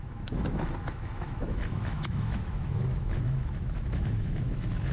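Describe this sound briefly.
Steady wind and road rush on a road bike's action camera, with scattered small clicks and knocks.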